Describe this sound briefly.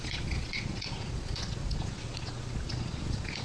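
Domestic cat purring right at the microphone.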